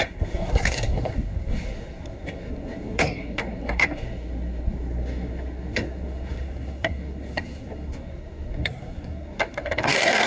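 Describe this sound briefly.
Pneumatic impact wrench hammering on the bolts of an axle mounting bracket, in two bursts.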